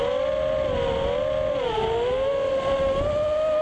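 FPV quadcopter's brushless motors and propellers whining, heard close from the onboard camera while running on a 3S battery. The pitch wavers with the throttle, dipping briefly about two seconds in and climbing back.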